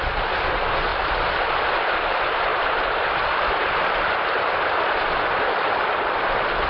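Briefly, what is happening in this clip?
Small sea waves breaking and washing up a sandy beach in a steady surf hiss.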